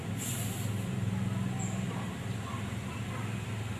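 Steady low background hum, with a brief hiss about half a second in.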